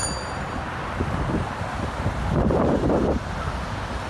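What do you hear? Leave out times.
Fire engine's siren with its pitch falling slowly.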